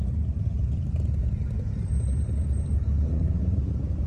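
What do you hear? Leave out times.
Engines of several classic cars driving slowly past one after another, a steady low rumble.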